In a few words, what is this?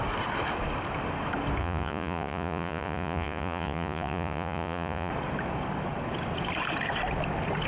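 wind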